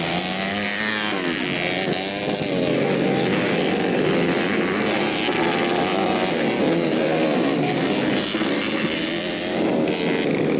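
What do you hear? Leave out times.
Several modified 125 cc four-stroke underbone motorcycles racing, their engines revving up and dropping back over and over, several at once.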